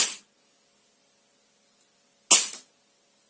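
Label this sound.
airsoft pistol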